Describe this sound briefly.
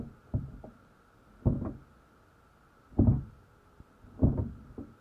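About eight dull knocks and thumps at irregular intervals, heard underwater through a camera inside a wire crab pot, over a faint steady whine.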